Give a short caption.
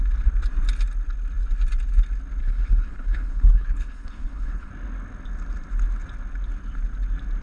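Mountain bike ridden down a rocky gravel trail, heard through a helmet-mounted camera: a steady heavy rumble of wind and vibration on the microphone, with tyres on loose stone and the bike rattling, and scattered sharp clicks and knocks.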